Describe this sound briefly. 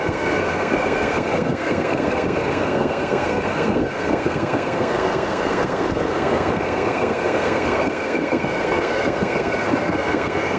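Honda Cross Cub 110's single-cylinder four-stroke engine running under way, with steady wind and road noise and a wavering whine.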